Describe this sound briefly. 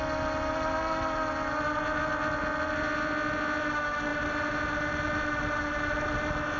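Walkera Scout X4 quadcopter's four electric motors and propellers whining steadily in flight, heard from the drone's own camera over a low rumble of wind.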